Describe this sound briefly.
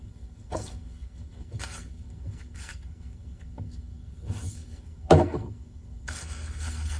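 Construction paper rustling and being handled on a table.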